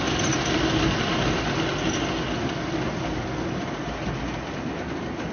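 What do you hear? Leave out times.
Electric O-gauge model train running on tubular three-rail track.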